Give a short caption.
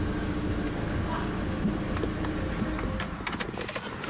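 BMW 320d's four-cylinder diesel engine idling, heard from inside the cabin.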